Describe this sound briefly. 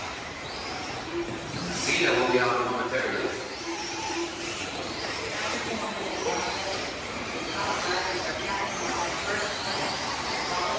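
Electric 1/8-scale RC truggies racing on a dirt track: several electric motors whining, rising and falling in pitch as they accelerate and brake. Voices can be heard underneath.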